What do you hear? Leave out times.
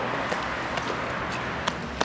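Street traffic noise: a car engine running steadily.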